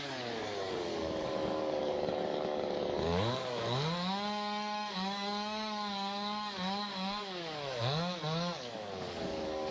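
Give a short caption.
Stihl MS 381 two-stroke chainsaw idling between repeated bursts of full throttle.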